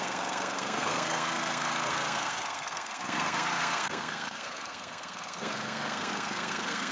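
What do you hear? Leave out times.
A 2021 Iseki Sanae five-row rice transplanter running as it plants, its small engine and the working planting mechanism making a steady mechanical clatter, rising and falling in loudness as the machine moves past.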